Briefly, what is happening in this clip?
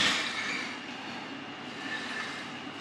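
Metal clanking and knocking as steel suspension parts and a truck frame are worked on.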